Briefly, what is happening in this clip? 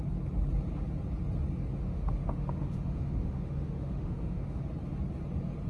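Airbus A319-132 taxiing, heard from inside the cabin: its IAE V2500 turbofan engines at taxi idle give a steady low hum and rumble with a constant drone.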